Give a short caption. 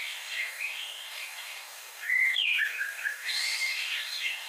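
Small birds chirping and singing in bursts of quick, high notes.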